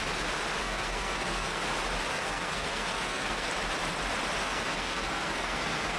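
River water flowing steadily over shallow riffles and around boulders, an even rushing hiss with a low rumble underneath.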